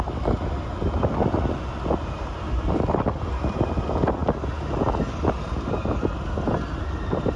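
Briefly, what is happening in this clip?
A car driving on the road: a steady low engine and road rumble, with wind buffeting the microphone and frequent short irregular knocks and rattles.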